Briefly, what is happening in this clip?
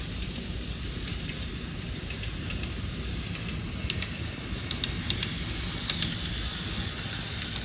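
Model JNR KIHA 07 railcar running on plastic viaduct track: a faint rolling noise with irregular light clicks as the wheels pass the rail joints.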